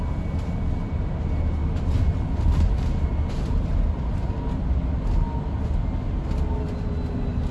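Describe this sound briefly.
Inside the lower deck of an Enviro400EV battery-electric double-decker bus on the move: a steady road and tyre rumble with faint whining tones that drift a little in pitch.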